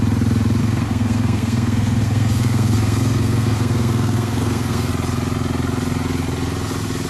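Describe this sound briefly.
Honda CRF450R's single-cylinder four-stroke engine idling steadily.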